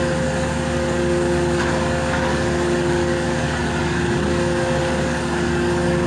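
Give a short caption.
Hydraulic static pile driver's power unit running steadily, a hum with several held tones. A hiss joins in over it late on.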